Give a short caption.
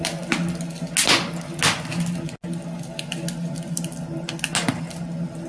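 Logs burning in a fireplace, crackling with irregular sharp pops and snaps over a faint steady low hum.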